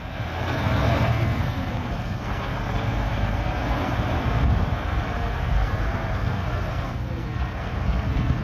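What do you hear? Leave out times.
Peterbilt Model 388 truck tractor's diesel engine running as the truck is driven around the lot.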